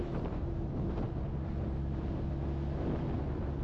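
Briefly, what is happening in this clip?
Heavy truck's diesel engine running steadily at cruising speed, with wind buffeting and road noise on an outside-mounted camera's microphone.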